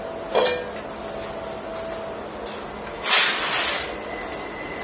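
Kitchen cooking noises with no speech: a light clunk under a second in, then a short hiss lasting under a second a little past the three-second mark. A faint steady high tone follows near the end.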